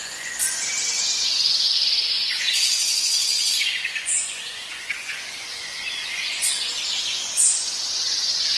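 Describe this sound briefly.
Several songbirds singing and chirping together, their songs overlapping throughout.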